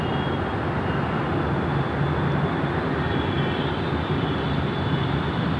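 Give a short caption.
Steady low background rumble with a faint hiss and a few thin high tones, unchanging throughout.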